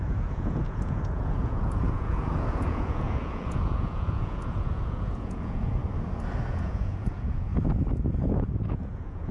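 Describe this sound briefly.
Steady wind rumble on the microphone of a camera mounted on a moving road bike, mixed with road and car traffic noise.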